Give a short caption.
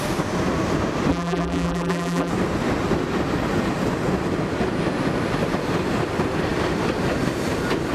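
Bombardier R62A subway train pulling out of an elevated station and running past, a loud, steady rumble of its wheels on the elevated track with scattered clicks.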